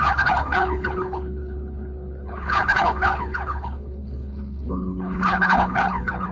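Gobbling bird calls like a turkey's: three rapid, rattling bursts, each about a second and a half long, coming about every two and a half seconds.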